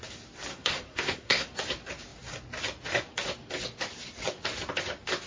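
A deck of oracle cards being shuffled by hand: a quick, irregular run of light card clicks and flicks.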